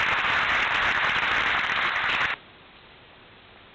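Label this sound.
applause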